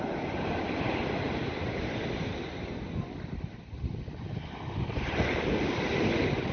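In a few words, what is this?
ocean waves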